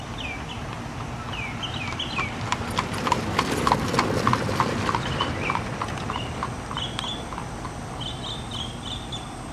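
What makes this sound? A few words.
horse hooves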